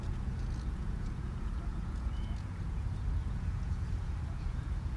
Streaming from a hedgerow in large intensively farmed fields near Halesworth, UK - Early afternoon quiet in the hedge, wind and insects
East of England, England, United Kingdom, 28 May